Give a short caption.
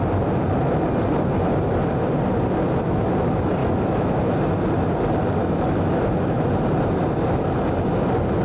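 Steady, loud cabin noise aboard a Boeing 747-400 on final approach with flaps extended: a dense rumble of engines and rushing air that holds even throughout.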